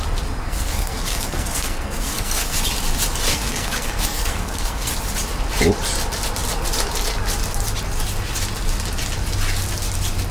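Blue disposable gloves being pulled on and worked over the fingers: rubbery rustling and crackling, with a short rising squeak about five and a half seconds in. A steady low hum runs underneath.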